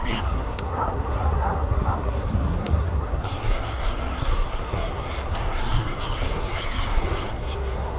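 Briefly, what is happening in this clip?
Birds calling and chirping in the open fields: a few short chirps early.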